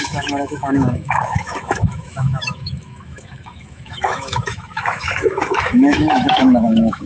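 Men's voices talking over water sloshing and splashing as feet wade through a flooded, muddy paddy. Near the end come two sharp knocks, the loudest sounds here.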